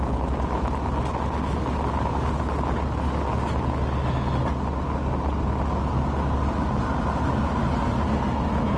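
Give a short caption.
Heavy rain falling steadily, a dense unbroken hiss of drops with a steady low hum underneath.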